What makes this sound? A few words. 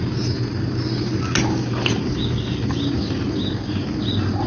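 knife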